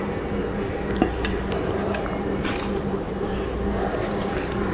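Fingers mixing rice on a stainless steel plate: soft squishing with scattered light clicks against the metal, a few sharper ones about a second in.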